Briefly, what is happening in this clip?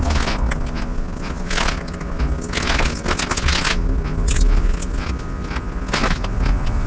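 Clear paint protection film crinkling and crackling faintly as it is handled and pulled around a hood edge, in scattered short ticks.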